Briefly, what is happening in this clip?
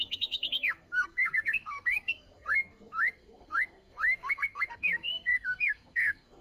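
White-rumped shama singing phrases of rapid, loud, sharply rising and falling whistled notes.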